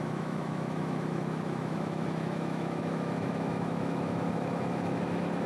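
A vehicle's engine running steadily with road noise while driving along a road, a low even hum.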